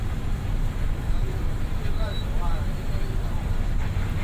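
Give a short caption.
Steady engine and road rumble heard from inside the cabin of a moving long-distance coach bus. The tone of the rumble changes abruptly a couple of times.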